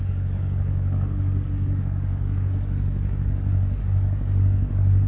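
Motor vehicle engine running steadily, a low hum of constant pitch that begins to pulse slightly near the end.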